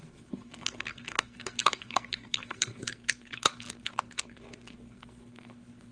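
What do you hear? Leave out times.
A corgi foraging in a felt snuffle mat, crunching and chewing the dried treats it finds, with many quick crackles and clicks and a few longer sniffs with its nose in the mat.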